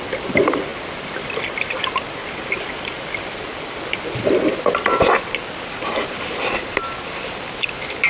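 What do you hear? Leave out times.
Underwater sound.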